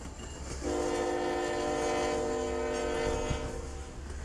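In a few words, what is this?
train horn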